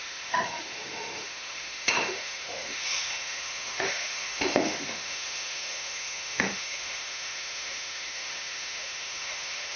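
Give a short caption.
Chopped mixed vegetables sizzling in hot oil in a metal pot while a spoon stirs them.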